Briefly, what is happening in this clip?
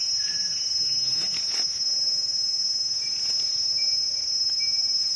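Steady high-pitched shrill of insects.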